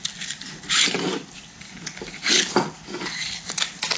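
Handling noises from a white 3D-printed plastic stalk being fitted over the blinker wiring: a few soft rubs and small knocks, scattered and irregular.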